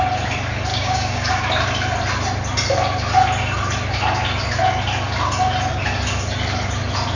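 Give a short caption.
Water dripping from a leaking ceiling: many quick, irregular drops over a low steady hum.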